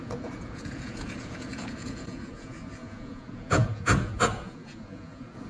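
Spoon scraping and stirring in a stainless steel saucepan of gravy as flour is stirred in. About three and a half seconds in come three sharp knocks in quick succession, the loudest sounds here.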